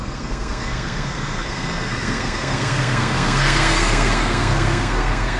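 A road vehicle passing by, its noise swelling to a peak about three and a half seconds in and then fading, over a steady low hum.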